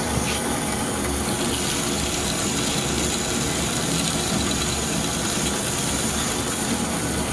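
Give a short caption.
Horizontal metal-cutting band saw running, its blade cutting slowly through a solid round metal bar with liquid coolant pumped over the cut.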